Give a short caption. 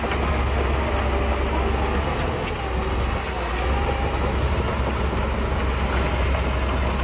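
Diesel engine of heavy earthmoving machinery running steadily, with a deep, continuous low rumble.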